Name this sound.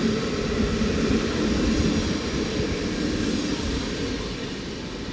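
train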